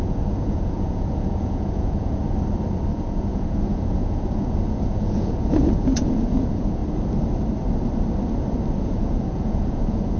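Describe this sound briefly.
Steady low rumble of a car driving on a paved road, engine and tyre noise together.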